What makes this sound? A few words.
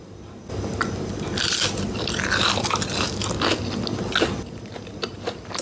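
chewing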